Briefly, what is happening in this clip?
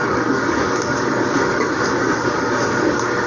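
Steady mechanical running noise of a machine with a low hum, and a few faint clicks over it.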